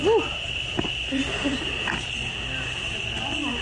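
A short whooping 'woo' from a person at the start, then a quiet lull filled by the steady high-pitched trill of crickets, with two faint clicks.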